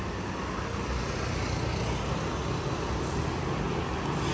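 City street traffic: a steady rumble of passing motor vehicles, growing a little louder near the end.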